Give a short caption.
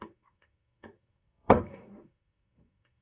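A metal spoon clinking and scraping on a ceramic plate of ice cream, in a few separate clicks.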